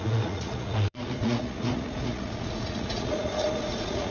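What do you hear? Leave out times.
Metal lathe turning a truck's rear axle housing: the motor and gears run steadily while the cutting tool shaves the steel, with a metallic ringing squeal from the cut.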